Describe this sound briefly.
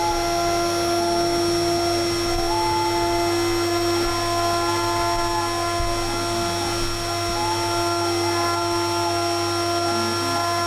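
CNC router engraving lettering into a plate: the spindle runs with a steady whine, while the stepper motors whir in short rising and falling tones as the cutter traces the letters.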